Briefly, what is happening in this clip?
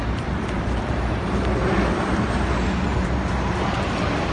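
Busy city street: a steady rumble of road traffic, with passers-by talking.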